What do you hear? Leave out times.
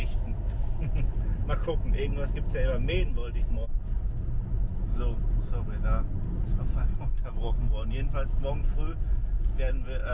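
Car driving, heard from inside the cabin: a steady low rumble of engine and road noise, with indistinct voices talking over it on and off.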